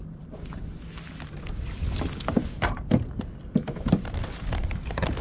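A run of sharp knocks and thunks on a fishing boat, most of them in the second half, over a low steady rumble.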